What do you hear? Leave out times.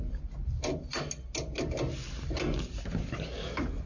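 Adjustable spanner working the screw of a self-piercing tap clamped on a copper heating pipe, driving the piercer into the water-filled pipe: irregular metallic clicks, knocks and scrapes as the spanner is turned and reset.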